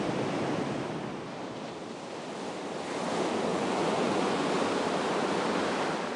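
Gulf surf washing onto a beach: a steady roar of breaking waves that eases about one and a half seconds in, swells again, and drops off near the end.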